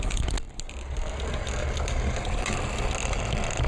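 Homemade capacitor pulse motor running on about a volt and a half, making a steady mechanical ticking and whir. A single louder click comes just over half a second in.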